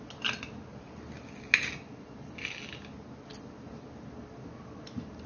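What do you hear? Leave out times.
A few scattered clicks and taps of hands handling a stainless steel dish.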